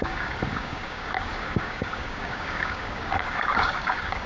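Shallow seawater lapping and sloshing around people wading waist-deep, with a few light, sharp clicks and knocks scattered through it.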